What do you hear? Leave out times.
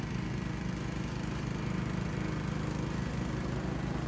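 Simplicity Coronet rear-engine riding mower running steadily.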